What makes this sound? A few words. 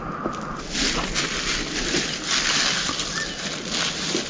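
fish splash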